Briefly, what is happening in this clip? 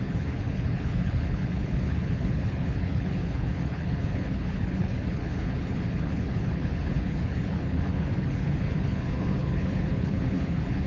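Steady cabin noise inside a Boeing 787-8 airliner descending to land.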